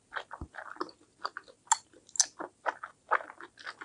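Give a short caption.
Close-miked chewing and mouth sounds of a person eating mala tteokbokki.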